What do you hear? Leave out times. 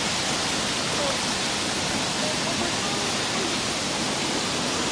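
Steady rush of a waterfall and its rocky stream, running water close to the microphone.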